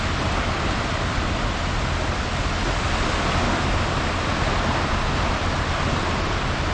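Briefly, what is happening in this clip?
Ocean surf with wind buffeting the microphone in a deep rumble.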